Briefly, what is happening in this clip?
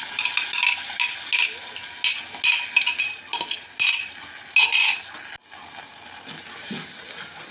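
A spatula clinking and scraping against a ceramic-coated saucepan while spice paste is stirred in hot oil.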